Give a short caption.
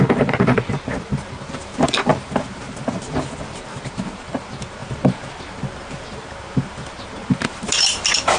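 Metal threaded pipe fittings being handled and screwed together by hand on a plastic tank: irregular clinks, taps and scraping.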